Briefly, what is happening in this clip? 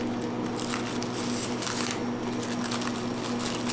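Irregular crinkling and crackling handling noise, dense and continuous for most of the stretch, over a steady low machine hum.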